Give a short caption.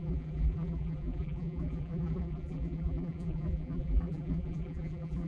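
Cabin noise of a jet airliner taxiing: a steady low rumble from the engines and rolling gear, with a faint high whine held on one pitch.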